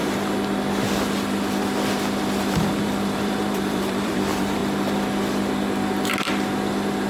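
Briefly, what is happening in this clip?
A steady electric hum throughout.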